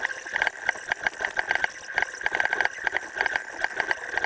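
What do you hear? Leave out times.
Bachin Draw pen plotter's stepper motors running as it draws, a steady whine under fast, irregular clicking.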